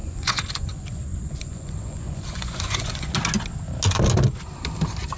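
Fishing rods and reels being handled on a small boat's deck: a few light clicks, then a louder knock a little over three and a half seconds in as a rod is set down. A steady low rumble lies under it all.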